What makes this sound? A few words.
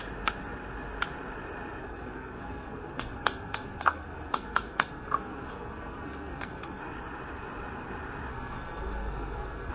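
bullet mold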